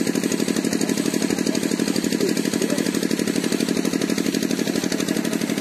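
An engine running steadily with a fast, even pulse.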